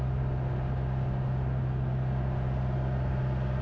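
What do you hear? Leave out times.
Motorized bangka's engine running at a steady speed, a loud, even drone heard close up from aboard the boat.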